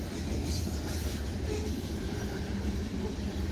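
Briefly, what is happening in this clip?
Freight cars of a Union Pacific mixed freight train rolling past at speed, a loud steady rumble of steel wheels on the rails.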